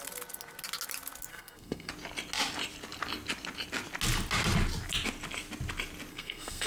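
Close-miked eating: a spoon clicking and scraping on a plate as noodles are scooped up, then chewing with many small wet mouth clicks and one sharper click about two and a half seconds in.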